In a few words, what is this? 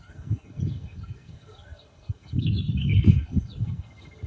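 wind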